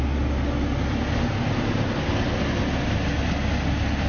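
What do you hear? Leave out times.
Heavy diesel engine running steadily as a Hamm 3410 single-drum roller drives down the self-loader truck's ramps onto the ground.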